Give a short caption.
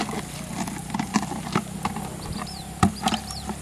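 A pole fishing line and float being lifted and recast into a muddy pond.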